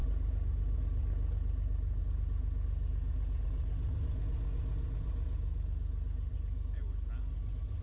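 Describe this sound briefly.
Beechcraft Baron's twin piston engines running, heard inside the cabin as a loud, steady low rumble.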